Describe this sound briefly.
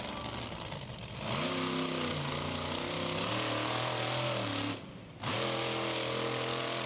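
Monster truck engine being driven hard, its pitch rising and falling with the throttle.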